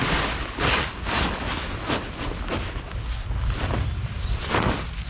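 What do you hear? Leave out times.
Rustling and crinkling of a waterproof camouflage bivvy bag and a bulky Arctic sleeping bag being handled and stuffed together, with footsteps crunching on dry leaf litter, in irregular bursts throughout.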